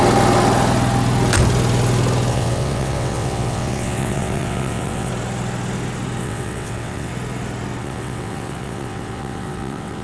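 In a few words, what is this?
motorhome engine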